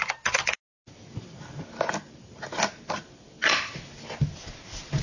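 Rapid keyboard-typing clicks for under a second, then a brief dead silence. After that come faint, scattered crackles and taps as a tub of granular slime is handled.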